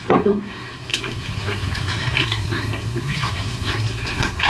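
Cheesy instant ramen noodles being slurped and chewed close to the microphone: wet sucking and mouth sounds with small ticks, and a sharp click just after the start.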